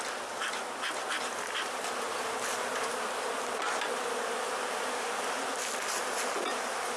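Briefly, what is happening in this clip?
Honeybees buzzing steadily in a dense swarm around an open top-bar hive.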